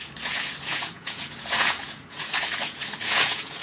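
Plastic wrapping crinkling in irregular rustling bursts as a camera case is unwrapped by hand.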